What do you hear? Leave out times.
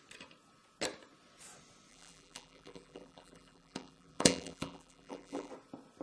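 Small clicks and taps of metal ball bearings and dowel pins being fitted by hand into a 3D-printed plastic extruder part.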